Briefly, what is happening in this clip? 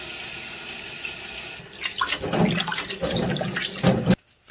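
A few knocks as a whetstone is set into its holder.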